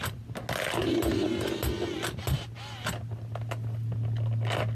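Count 'n Crunch Cookie Monster toy's mechanism working: plastic gears clicking, then a steady motor hum from about halfway in as its mouth opens wide to take a cookie.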